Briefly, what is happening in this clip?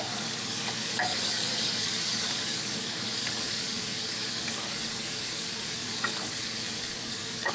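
Fish searing in a frying pan in butter and minced shallots, a steady sizzle, with a few sharp clicks of the basting spoon against the pan.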